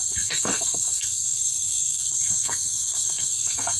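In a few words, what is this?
crickets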